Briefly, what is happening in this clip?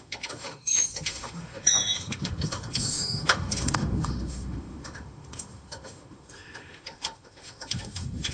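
Mechanic's hand tools working on metal: a run of rapid metallic clicks and clinks.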